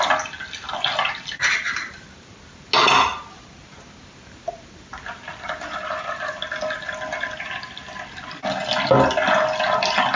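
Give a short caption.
A spoon scraping and pressing blended parsley, apple and ginger pulp through a small metal sieve, the juice dripping into a stainless-steel bowl. A few metal-on-metal knocks come through it.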